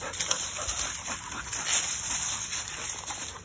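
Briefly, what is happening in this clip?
A dog panting hard while it noses through dry leaves and twigs, with crackling rustles of the brush.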